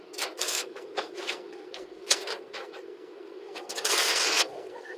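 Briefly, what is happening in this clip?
Curled steel scroll pieces scraping and clinking on a concrete floor as they are slid and set into a steel grill frame: many short scrapes and knocks at irregular intervals, over a steady low hum.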